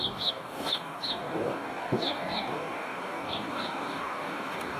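A small bird chirping, short high chirps mostly in pairs about once a second, over the steady background hum of city traffic.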